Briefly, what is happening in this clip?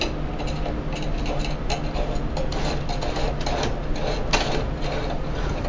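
Light, irregular clicks and ticks of 1.75 mm PLA filament being handled and pushed through a PTFE (Teflon) guide tube.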